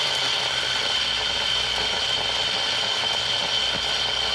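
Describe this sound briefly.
Magic Bullet personal blender running at full speed, crushing leftover rotis into coarse crumbs: a loud, steady motor whine.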